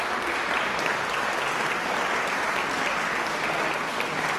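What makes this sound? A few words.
audience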